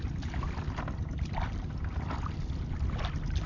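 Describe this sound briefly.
Wind rumbling on the microphone, with scattered splashing and squelching as feet wade through a flooded, muddy rice paddy.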